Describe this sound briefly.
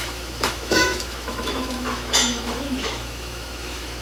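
A few light clinks of kitchenware with brief ringing.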